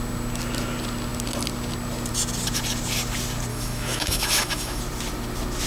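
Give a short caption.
Footsteps going down indoor stairs with ribbed rubber treads: a handful of irregular soft steps and knocks.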